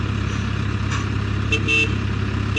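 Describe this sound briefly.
Diesel engines of a backhoe loader and a tipper truck running.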